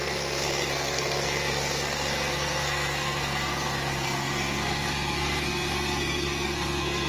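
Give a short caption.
Challenger tracked tractor's diesel engine running steadily while pushing and compacting silage.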